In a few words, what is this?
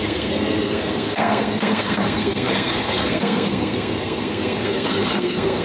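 hammer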